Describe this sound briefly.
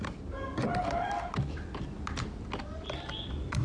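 Scattered small clicks, taps and scraping as a screwdriver and fingers work screws out of a laptop's case.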